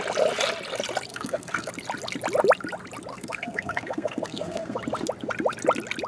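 Coolant poured from a plastic jug into a spill-free funnel full of coolant while refilling the cooling system. A heavy splashing pour fades after about a second to a thin stream and drips, with many quick liquid plinks and gurgles in the funnel.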